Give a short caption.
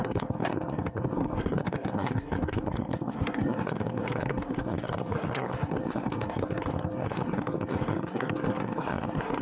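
Wind buffeting an action camera's microphone on a bike ridden fast over a bumpy grass cyclocross course, with dense rattling and jolts from the bumps throughout.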